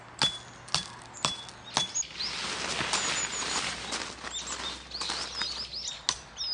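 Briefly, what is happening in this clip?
A metal tent peg being hammered into gravel ground.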